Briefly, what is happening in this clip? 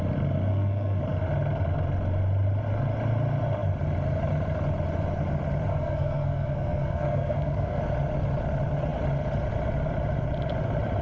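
Motorcycle engine running steadily while riding, heard from the bike itself.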